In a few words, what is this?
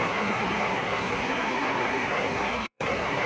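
bus engine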